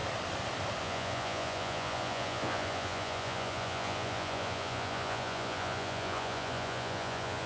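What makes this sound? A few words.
stream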